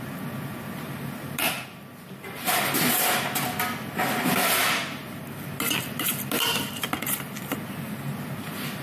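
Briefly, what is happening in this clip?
Handling sounds at a kitchen counter over a steady low hum.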